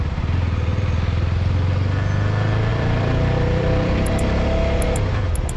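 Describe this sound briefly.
CFMoto 250NK's single-cylinder engine running while riding, over a steady rush of noise.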